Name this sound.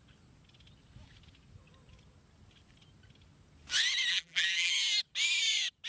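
bird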